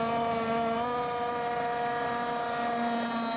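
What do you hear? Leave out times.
Small two-stroke gas engine of a radio-controlled F1 outboard racing boat running at speed with a steady note.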